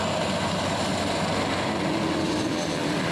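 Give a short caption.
Beechcraft King Air 200's twin Pratt & Whitney PT6A turboprops running as the aircraft taxis.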